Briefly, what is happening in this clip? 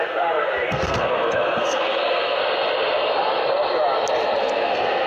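Indistinct speech, thin and narrow-sounding like a voice coming over a phone or small speaker, running on with short pauses.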